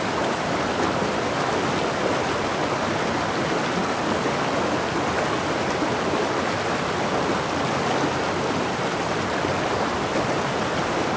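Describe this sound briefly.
Shallow mountain stream rushing over rocks.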